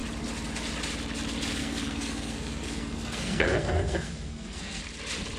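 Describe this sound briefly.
Sailboat's engine running steadily at low speed, with wind noise on the microphone.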